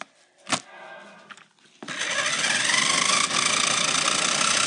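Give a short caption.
A cheap toy RC car's electric motor and gears whirring as it drives over a hard floor.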